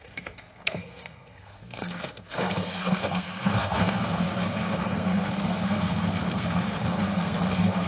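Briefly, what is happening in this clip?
Steel drain-snake cable clicking and knocking against a clogged floor drain as it is worked in by hand.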